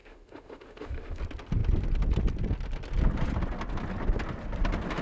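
Dense crackling and rumbling of toy-truck wheels rolling over rough paving stones close to the microphone. It gets much louder, with a heavy low rumble, about one and a half seconds in.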